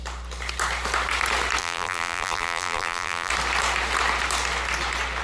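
Audience applauding, starting about half a second in, fullest in the middle and thinning out near the end.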